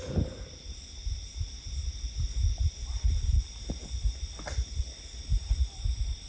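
Insects chirring steadily at several high pitches, over irregular low thumps and rumble.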